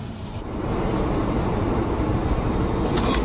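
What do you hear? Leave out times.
Car driving on a snowy road, heard from inside the cabin: steady low road and engine noise growing louder.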